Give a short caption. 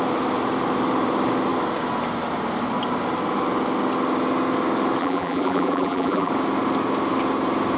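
Vehicle engine running steadily as heard from inside the cabin while driving, its note rising and easing a few times as the throttle changes.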